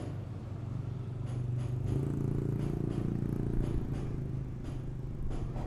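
A motor vehicle engine running close by, swelling from about two seconds in and easing off toward the end, over a steady low hum, with light, evenly spaced ticks.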